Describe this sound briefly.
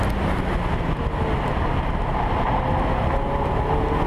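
Car lapping a race track at speed, heard from a camera mounted outside on the bodywork. Heavy wind rush fills the sound, and under it the engine note rises and falls repeatedly as the car accelerates and slows.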